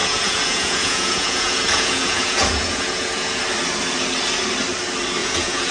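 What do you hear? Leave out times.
iRobot Roomba i7+ robot vacuum running across a hard tile floor: a steady whir of its suction motor and brushes.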